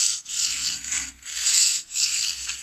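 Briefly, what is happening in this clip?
Carving knife blade scraped back and forth on the wet 1000-grit side of a combination waterstone.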